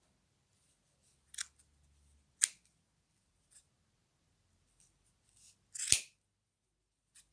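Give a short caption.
Metal scissors snipping through the looped yarn of a small pompom, cutting the loops open and trimming them.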